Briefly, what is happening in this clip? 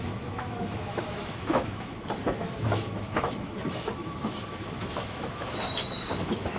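JR West 223-series electric train rolling slowly into a station under braking, nearly at a stop.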